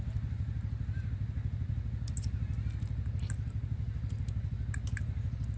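A few sharp clicks of boiled river clam shells being handled and pried open by fingers, over a steady low rumble.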